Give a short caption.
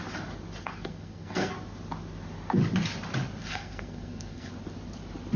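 Dog gnawing a deer antler: faint, irregular scraping and clicking of teeth on antler.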